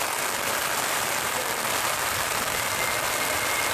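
Jet engines of an approaching Boeing 737-700 on final, its CFM56 turbofans heard through a steady rain hiss; a steady high engine whine comes in about three seconds in.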